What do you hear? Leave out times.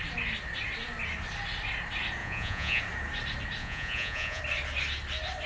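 Common bulbuls calling.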